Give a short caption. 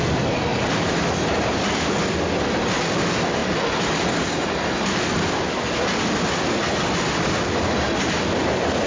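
Empty covered hopper cars of a long freight train rolling past close by: a steady rumbling roll of steel wheels on rail with a regular clickety-clack.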